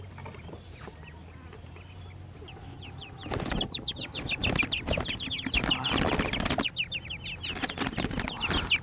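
A bird beating its wings hard and giving a fast run of short, falling squawks. It starts about three and a half seconds in and comes in two loud bouts with a brief lull between them.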